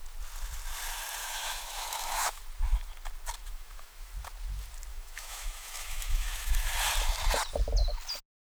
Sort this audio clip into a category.
Sound effects > Human sounds and actions